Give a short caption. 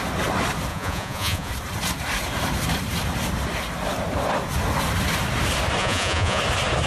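Lava spattering from a new fissure vent on Kīlauea's East Rift Zone.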